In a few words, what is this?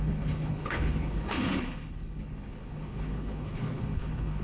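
band saw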